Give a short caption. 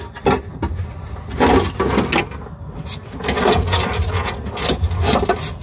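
Stamped-steel oil pan of a Jeep Cherokee XJ knocking and scraping against the chassis as it is worked loose by hand: a handful of irregular clunks and rubs.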